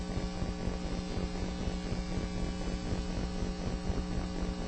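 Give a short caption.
Steady electrical hum with a faint hiss, unchanging throughout, on an otherwise idle courtroom audio feed.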